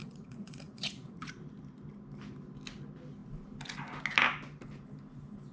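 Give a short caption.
Metal spoon tapping and cracking an egg's shell, a series of light clicks and small crackles as the shell breaks and is pulled apart, over a low steady hum.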